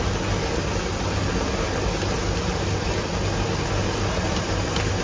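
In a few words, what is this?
kitchen hum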